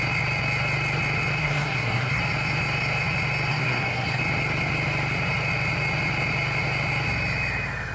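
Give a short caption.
Husqvarna walk-behind concrete saw running with its blade spinning freely in the air, not cutting: a steady engine drone under a high whine.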